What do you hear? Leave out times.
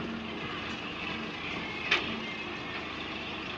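Tractor's diesel engine running and working the hydraulic sugarcane grab loader.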